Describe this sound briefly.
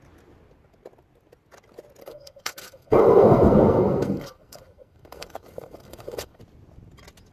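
Sharp metallic clinks, knocks and scrapes from handling a propane melting furnace's lid and tongs.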